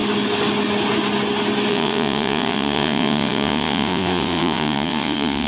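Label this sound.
bulldozer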